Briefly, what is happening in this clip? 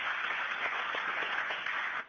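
A crowd applauding the rocket's first-stage separation.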